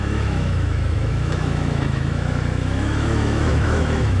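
Can-Am Outlander ATV engine running steadily under load while the quad is ridden over a rutted dirt track, the engine note swelling slightly near the end.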